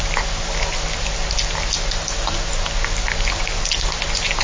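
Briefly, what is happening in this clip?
Maltipoo puppy eating from a clear plastic bowl: steady, irregular chewing and biting with many small clicks and smacks of teeth and tongue against the food and bowl.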